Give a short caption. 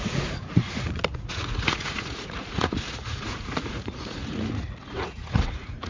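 Plastic packaging rustling and crinkling as a headlight is unpacked from a cardboard box: a poly mailer bag is handled and pulled out.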